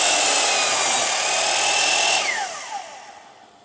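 Bosch compound miter saw running as its blade slices a 45-degree miter through wooden crown molding. About two and a half seconds in, the motor is switched off and the blade winds down with a falling whine.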